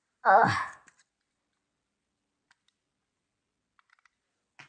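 A short wordless vocal sound from a boy about half a second in, falling in pitch. It is followed by a few faint clicks of a small plastic toy being handled.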